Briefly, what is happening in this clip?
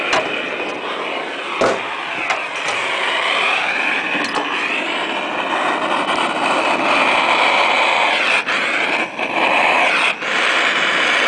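Gas-heated soldering iron's burner hissing steadily while it solders a zinc seam.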